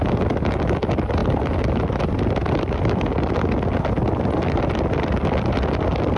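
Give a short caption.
Wind blowing across the microphone: a steady, deep rushing noise with no break.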